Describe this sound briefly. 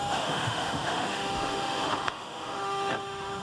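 Vacuum cleaner running with suction through a hose nozzle pushed across car floor carpet: a steady drone with a few sharp clicks.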